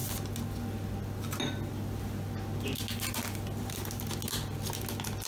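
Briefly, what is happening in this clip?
Small paper sachets of baking powder and vanilla sugar being torn open, crinkled and shaken out over a mixing bowl, in clusters of crackles and clicks.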